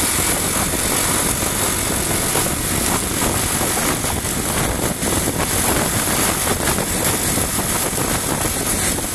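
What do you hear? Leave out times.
Steady rush of wind and road noise from a moving motorcycle, with no change through the ride.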